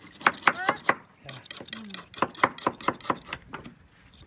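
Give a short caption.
Mussel shells clicking and clinking against one another in rapid, irregular bursts as a clump of mussels is pulled up from the water and handled.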